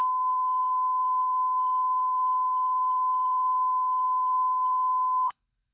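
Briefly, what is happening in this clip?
Bars-and-tone 1 kHz line-up tone, the steady test tone recorded with colour bars at the head of a videotape for setting audio levels.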